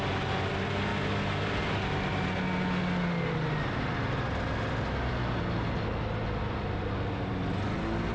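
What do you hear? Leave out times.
1979 Scorpion Whip snowmobile's Cuyuna 440 two-stroke twin engine running under way. The engine note holds steady.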